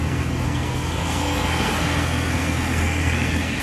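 An engine running at a steady speed, a low even drone that does not change.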